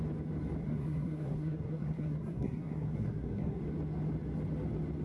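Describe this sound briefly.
Steady cabin noise of a Boeing 737-800 taxiing with its CFM56-7B engines at idle: a low rumble under a steady, unbroken hum.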